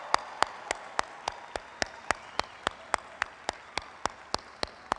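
A crowd applauding, with one person's loud, evenly spaced claps close to the microphone standing out at about four a second. The crowd's applause slowly fades underneath.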